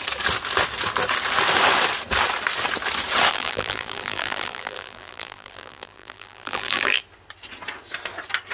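Plastic air-cushion packing crinkling and rustling as it is handled and pulled out of a cardboard box, busy with small crackles for the first few seconds, then quieter, with one short louder rustle about seven seconds in.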